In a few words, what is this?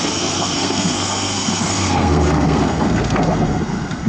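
dump truck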